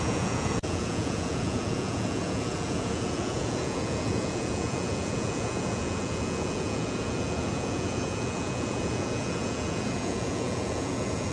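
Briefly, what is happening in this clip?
Steady jet engine and airflow rush heard from inside a jet cockpit in flight.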